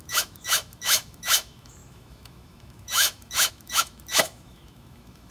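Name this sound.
cordless drill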